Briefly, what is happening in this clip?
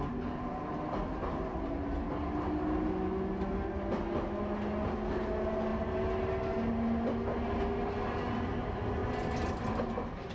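Hankai Tramway Mo 161's nose-suspended traction motors whining and rising in pitch as the 1928-built tram accelerates.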